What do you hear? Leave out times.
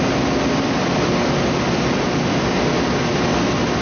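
Steady industrial machinery noise: a constant rushing hum with a few faint steady tones.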